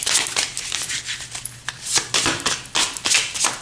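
Thin tarot cards being shuffled overhand, a rapid, irregular run of soft clicks and flicks as packets of cards slap onto the deck.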